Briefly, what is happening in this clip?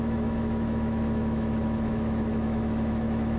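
Quad bike (ATV) engine running steadily at cruising speed on the road, a constant engine hum.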